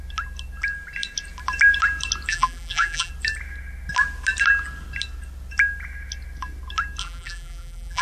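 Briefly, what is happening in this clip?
Water dripping irregularly: faint sharp drops, each with a short ringing ping, now sparse, now in quick clusters, over a steady low hum.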